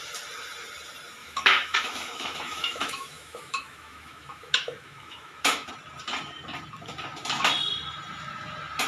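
A spoon stirring in an aluminium pressure cooker, mixing puréed tomato into a fried onion and spice masala, with irregular sharp clinks and knocks against the metal pot starting about a second in.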